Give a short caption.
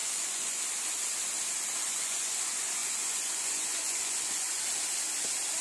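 A small waterfall's water pouring over rock ledges and between boulders into shallow pools: a steady, unbroken rush.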